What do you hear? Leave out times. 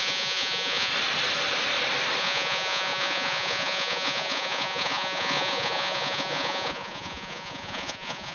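Bok choy and red pepper sizzling in oil in a hot nonstick wok while a spatula stirs them, with scraping and clicks.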